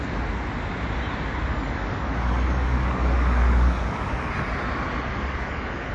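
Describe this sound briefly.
Steady hum of distant road traffic.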